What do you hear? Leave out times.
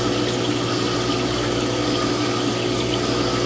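Reef aquarium's water circulation running: a steady low pump hum under a constant wash of moving water.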